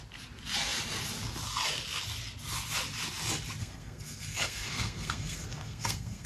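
White athletic tape being pulled off its roll and laid around the ankle, a faint rasping, peeling rustle in short stretches. A single sharp click near the end.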